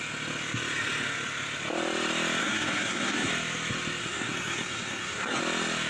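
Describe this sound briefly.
Kawasaki dirt bike engine revving up and easing off again and again as it is ridden over a rough dirt trail. Sharp clattering knocks come from the bike over bumps.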